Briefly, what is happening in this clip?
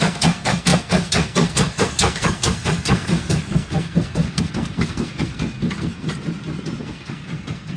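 Exhaust beats of GWR Modified Hall 4-6-0 steam locomotive Foremark Hall, a two-cylinder engine, working hard as it approaches.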